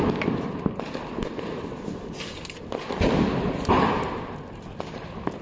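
Firecrackers going off: a string of sharp, irregular bangs and cracks, with louder bursts at the start and again about three seconds in.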